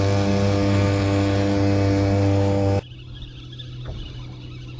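Boat's outboard motor running at a steady speed, then breaking off abruptly about three seconds in, leaving a quieter steady low hum.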